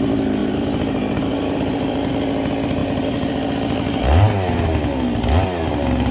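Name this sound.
chainsaw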